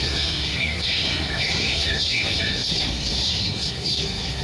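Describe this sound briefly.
Many small birds chirping and twittering over one another without pause.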